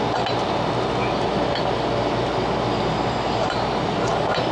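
Light metal clicks and clinks, about five spread irregularly, two of them close together near the start, as the claws of a flywheel puller are set by hand against the flywheel fins of a 1960s Tecumseh horizontal small engine.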